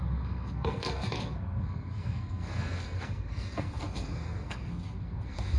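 Metal ceiling-fan parts being handled, with a few light knocks and clatter, the sharpest cluster about half a second in, over a steady low hum.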